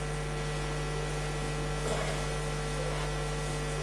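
Steady electrical mains hum: a low drone with a few thin, higher steady tones, over a faint hiss.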